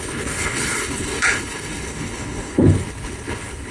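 Batter-coated paan (betel) leaf deep-frying in hot oil, a steady sizzling hiss. A sharp click about one and a half seconds in and a louder knock near three seconds.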